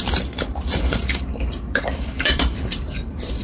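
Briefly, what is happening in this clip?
Spoon and chopsticks clinking against ceramic bowls and dishes.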